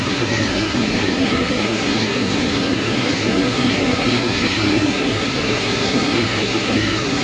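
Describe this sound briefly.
Combine harvester running steadily while cutting corn: an even engine-and-machinery noise.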